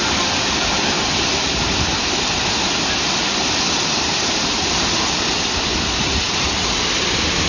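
Waterfall pouring over rock into a pool: a steady, even rush of falling water.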